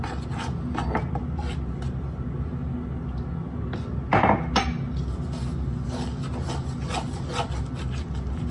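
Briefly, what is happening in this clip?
A utensil scraping and stirring a thick paste of flour and apple cider vinegar for a sourdough starter in a plastic bowl, in quick repeated strokes.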